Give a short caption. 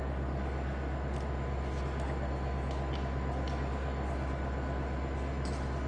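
Diesel locomotive engine idling, a steady low rumble, with a few faint clicks and knocks.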